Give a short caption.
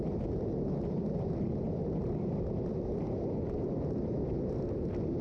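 Steady wind rush buffeting the microphone, mixed with road and engine noise, from a motorcycle riding at highway speed of around 90–100 km/h.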